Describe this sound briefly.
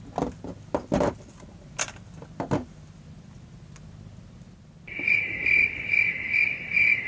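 A few sharp clicks and knocks from fishing tackle being handled in a wooden boat.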